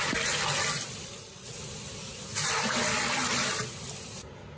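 Water poured from a jug into a pressure cooker pot of diced beef, splashing and gushing in two pours, with a brief knock about a third of a second in.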